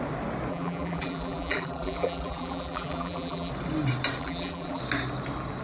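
Metal fork and spoon clinking against a ceramic plate while eating: about five sharp, separate clinks, over a steady low hum.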